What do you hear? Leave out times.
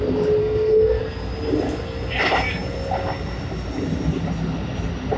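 Keikyu 1000 series electric train standing at a station platform.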